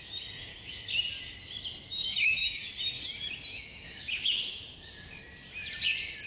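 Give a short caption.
Many small birds chirping and singing at once in a dense, continuous chorus of quick overlapping high chirps and trills.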